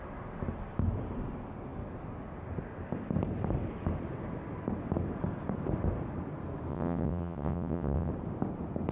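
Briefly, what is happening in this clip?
Aerial firework shells bursting about 2.5 km away, each one a sharp boom over a steady rolling rumble.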